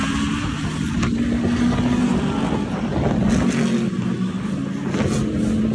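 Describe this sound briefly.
GT3 race car engines pulling away one after another on a formation lap, each revving up through the gears with a rising note.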